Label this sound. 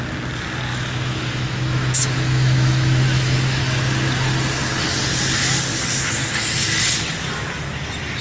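engine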